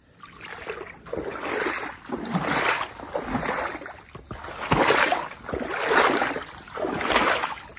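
A person wading through deep swamp water, the water sloshing and swishing around the legs with each stride, about one stride a second.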